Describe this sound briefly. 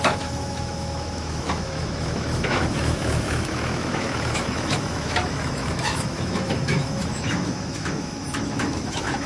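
JCB 3DX backhoe loader's diesel engine running under load as its front bucket scrapes into loose soil and lifts it.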